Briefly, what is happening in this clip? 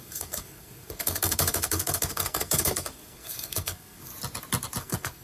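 Typing on an iBook G4's built-in laptop keyboard to enter a password.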